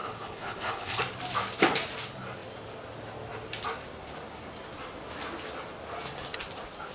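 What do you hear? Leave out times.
Two Alaskan Malamutes play-fighting: scattered short dog vocalizations.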